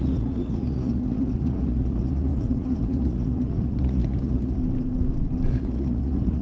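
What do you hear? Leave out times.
Mountain bike rolling along a gravel and paved trail road: loud, steady wind rumble on the camera microphone mixed with tyre noise, over a steady hum and occasional small clicks.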